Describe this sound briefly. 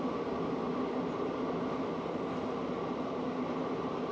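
A rake of freight hopper wagons being shunted, rolling past with a steady rumble.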